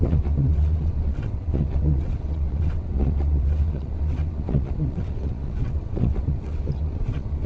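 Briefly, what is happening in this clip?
Car driving on a snow-covered road, heard from inside the cabin: a steady low rumble of engine and tyres with a haze of road and wind noise.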